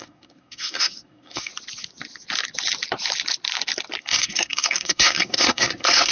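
A trading card pack's wrapper being torn open and crinkled: a dense run of crackling and tearing that starts about half a second in, grows louder, and stops shortly before the end.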